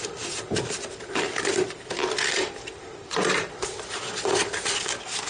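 A cardboard phone box being handled as its inner tray is lifted out: a string of short scrapes, taps and rustles of cardboard and paper.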